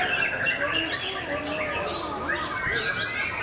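Several caged white-rumped shamas (murai batu) singing at once: dense, overlapping whistles and quick, repeated falling chirps.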